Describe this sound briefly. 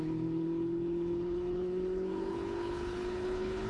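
Vauxhall Firenza special saloon race car's engine heard from inside its stripped cabin, rising and falling in pitch with throttle and gears.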